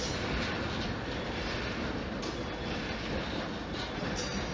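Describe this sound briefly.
Freight train wagons rolling steadily past at speed: flat wagons carrying tank containers, and open wagons. Continuous wheel-on-rail rumble with repeated clacks as wheels cross the rail joints, and a faint high wheel squeal.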